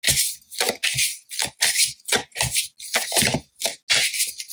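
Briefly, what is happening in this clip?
A tarot deck being hand-shuffled overhand.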